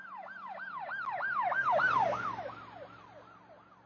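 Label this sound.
siren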